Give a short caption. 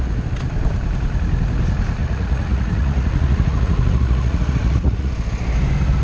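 Kawasaki Ninja 650 parallel-twin engine running while riding, heard onboard.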